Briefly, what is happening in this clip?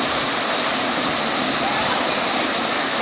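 Steady rush of a waterfall, with indistinct voices of people talking in the background.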